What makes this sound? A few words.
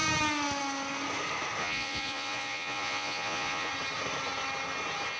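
train horn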